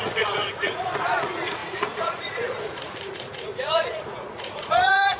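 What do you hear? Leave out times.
Scattered shouts of encouragement from spectators and players at a baseball game.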